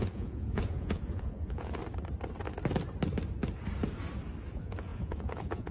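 Fireworks display: many sharp bangs of shells bursting in quick succession, some in close clusters, over a continuous low rumble.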